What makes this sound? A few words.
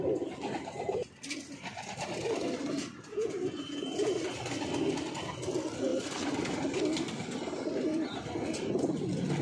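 pigeon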